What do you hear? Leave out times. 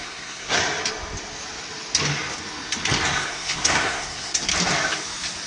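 Narrow-gauge steam locomotive hissing steadily.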